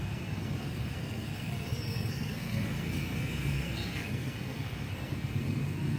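Steady low rumble of a vehicle's engine and road noise, heard from a moving vehicle.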